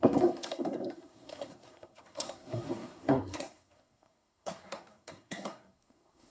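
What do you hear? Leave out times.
Wooden desk drawers being slid open and pushed shut one after another: wood rubbing along the runners, with sharp knocks as they stop, in about six separate bouts.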